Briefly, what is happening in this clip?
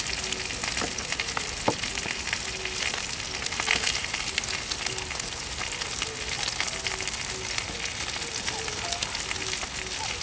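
Steak sizzling and frying on a hot gas griddle, a steady crackling hiss, with a few light clicks and knocks.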